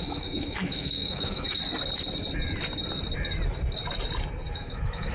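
Insects chirring in a steady, high, slightly pulsing buzz, with a few faint bird calls and scattered light clicks. A few low thumps come near the end.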